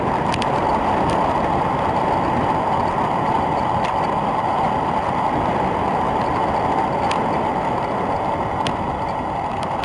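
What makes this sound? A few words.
bicycle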